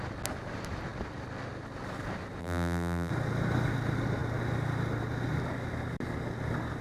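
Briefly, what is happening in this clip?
Snowmobile engine running steadily under way.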